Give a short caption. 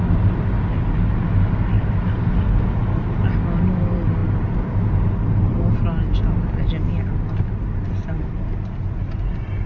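Steady low road and engine rumble inside a moving car's cabin.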